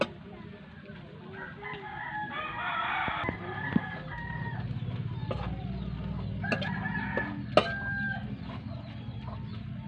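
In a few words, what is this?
rooster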